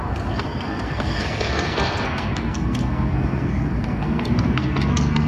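A motor running with a steady low hum that comes in and grows louder through the second half, over a low rumble, with scattered sharp clicks and knocks.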